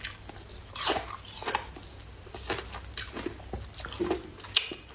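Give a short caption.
A person biting and chewing thin sheets of hard clear ice, with many sharp, irregular cracks and crunches as the ice snaps and breaks up between the teeth.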